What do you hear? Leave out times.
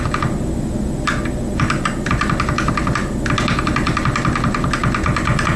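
Typing on a computer keyboard: a few scattered keystrokes and short bursts.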